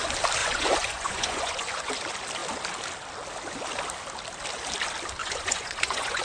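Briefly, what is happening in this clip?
Water lapping and splashing against the side of a boat.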